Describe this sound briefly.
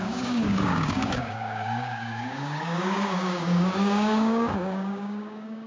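Rally cars' turbocharged four-cylinder engines revving hard through hairpin bends, one car after another: the pitch climbs steeply through the gears and falls away on braking, again and again.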